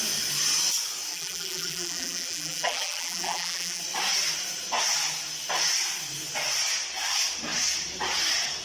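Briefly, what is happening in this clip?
Wallpaper being smoothed onto a wall: a steady hiss.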